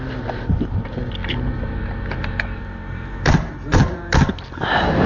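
Three loud, sharp knocks on timber framing in quick succession, about half a second apart, with a few fainter clicks just before them.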